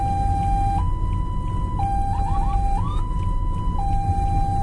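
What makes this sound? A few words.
ambulance siren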